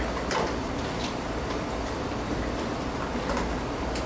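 Library reading room ambience: a low steady hum with a few faint, scattered clicks and taps, the clearest about half a second in.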